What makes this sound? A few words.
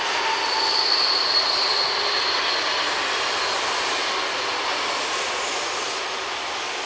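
train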